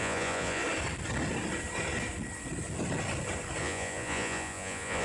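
Truck-mounted rotary snow blower at work: its engine and spinning blower running with a steady, heavy rumble as it clears snow.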